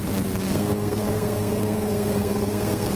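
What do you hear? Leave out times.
Camera drone's motors and propellers running, a steady hum whose pitch steps up slightly a couple of times as the motor speed changes, with wind on the microphone.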